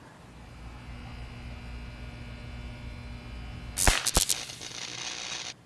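Electrical hum building for a few seconds, then two sharp cracks in quick succession about four seconds in, followed by a hissing crackle that cuts off suddenly about a second and a half later: the sound of a high-voltage arc at a utility pole's insulator bushings.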